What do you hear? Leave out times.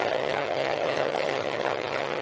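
Coaches of a steam-hauled passenger train rolling past, wheels clattering over the rail joints in a quick run of clicks over a steady rumble.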